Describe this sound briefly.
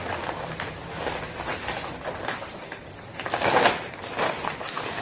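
A sheet of newspaper rustling and crinkling as it is pressed onto wet spray paint and peeled off to texture the paint.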